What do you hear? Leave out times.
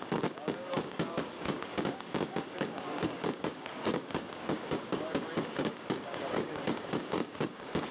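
Fireworks display.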